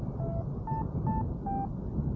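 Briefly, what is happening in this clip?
Wind rushing over the microphone in flight, with a paragliding variometer sounding over it in short beeps that step up and down in pitch, its climb signal.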